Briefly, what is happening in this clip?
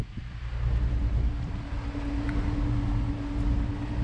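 Twin 250 outboard motors running at low speed, around 1,100 rpm, as the boat idles along: a steady low rumble.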